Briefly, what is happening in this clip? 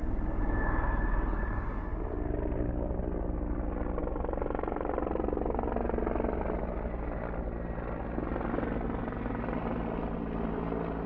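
US Park Police helicopter flying overhead, its rotor and engine running steadily and slowly getting quieter.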